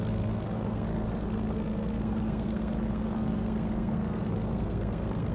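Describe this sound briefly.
Spitfire's Rolls-Royce Merlin V12 engine and propeller running steadily at low power while the aircraft taxis, heard from the cockpit as a loud, even drone.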